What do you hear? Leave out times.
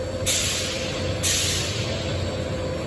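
Paper-tube making machine running with a steady hum.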